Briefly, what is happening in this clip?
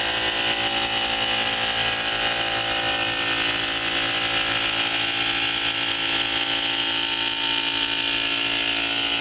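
A BIGTEX texture and mortar spraying machine running, a loud steady machine drone with many held tones.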